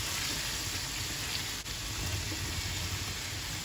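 White beans, tomato and vegetables sizzling steadily in olive oil in a frying pan, with one faint click a little under two seconds in.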